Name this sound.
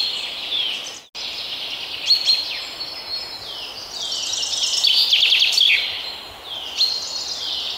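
birds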